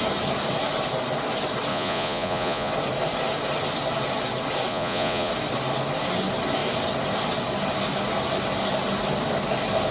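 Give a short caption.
LG front-loading washer-dryer filling with water for the wash: a steady rush of water through the inlet into the drum, with a low hum that rises in pitch a few times as the drum turns.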